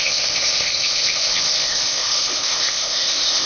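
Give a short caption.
Ground onion paste frying in hot oil in a pressure cooker, just after it has gone in.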